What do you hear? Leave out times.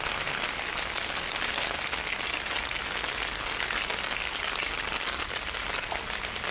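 Heavy rain falling on a clear umbrella held overhead, a dense stream of small drop hits. A low rumble in the first part.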